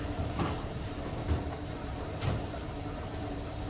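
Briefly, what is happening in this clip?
Steady mechanical hum and rumble of running workshop machinery, with a few light knocks.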